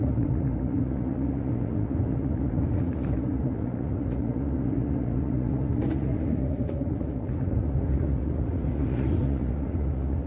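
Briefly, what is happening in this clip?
Truck's engine and tyre noise heard from inside the cab while cruising at steady speed on a motorway: an even, low rumble with a steady engine tone and a few faint clicks.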